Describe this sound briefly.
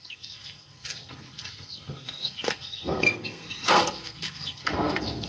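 Small birds chirping steadily in the background, with a few louder sudden knocks and rustles from debris being cleared off the floor of a pigeon loft by hand.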